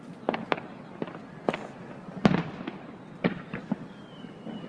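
Aerial fireworks shells bursting one after another in a display: about eight sharp bangs in five seconds, irregularly spaced, the loudest about two and a half seconds in.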